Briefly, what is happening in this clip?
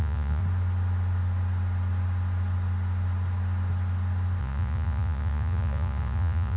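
A steady low hum with a few faint higher tones held over it, unchanging throughout.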